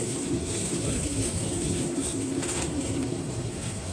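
Batter sizzling in a round griddle mold pan, with a steady hiss and a low steady hum that stops about three and a half seconds in. There is a brief clatter of utensils about two and a half seconds in.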